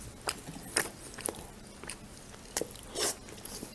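A man chewing a mouthful of bread close to the microphone: a run of separate sharp, wet mouth clicks and smacks, several about half a second apart, with a slightly longer smacking sound near the three-second mark.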